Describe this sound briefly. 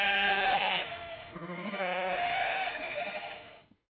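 A dog barking in pairs, woof-woof.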